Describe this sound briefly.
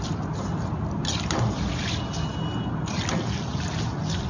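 Curry leaves frying in hot oil, crackling and sizzling, while a perforated metal ladle stirs and scrapes in the pan, with a few sharper clinks of metal on metal. A low steady hum runs underneath.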